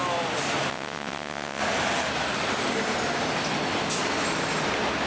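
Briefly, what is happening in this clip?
City street traffic noise with a double-decker bus engine running, its low hum coming and going, and indistinct voices at times.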